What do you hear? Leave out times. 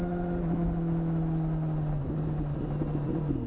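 BMW S1000RR's inline-four engine heard from the rider's seat.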